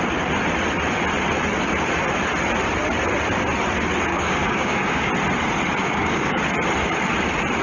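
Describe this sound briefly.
Waterfall: a heavy curtain of water falling onto rock, heard close up from the path behind it, a steady unbroken rush.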